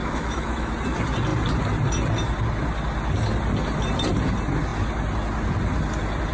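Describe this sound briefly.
Yanmar mini excavator's diesel engine running steadily as it digs.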